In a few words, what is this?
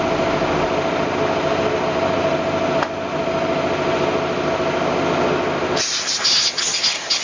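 drill press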